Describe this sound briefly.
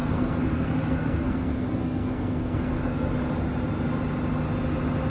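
MAN NL202 diesel city bus with a ZF gearbox running on the road, heard from inside the passenger cabin as a steady drone.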